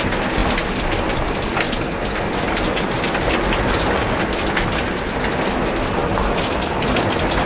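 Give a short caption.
Steady rain, falling as a dense hiss with many close drops tapping sharply.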